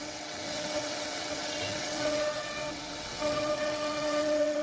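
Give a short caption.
CNC router spindle running with a steady high whine as its bit carves the wooden door panel, with a hiss from the cutting.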